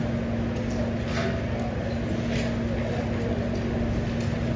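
Steady low electrical hum over room noise, with faint shuffling and handling sounds as a wooden pulpit is carried and set into place.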